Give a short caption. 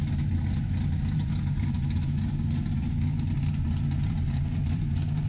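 A Pro Mod Mustang drag car's engine idling loud and steady with a low rumble.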